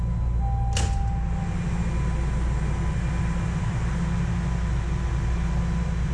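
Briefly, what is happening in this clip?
Steady low rumble inside a Toronto subway car, the train's running and ventilation noise.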